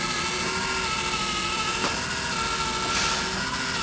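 Small geared DC motor running steadily as it drives a camera slider's carriage along its rail through a roller on the motor shaft: an even whine at several fixed pitches. A faint click comes about two seconds in.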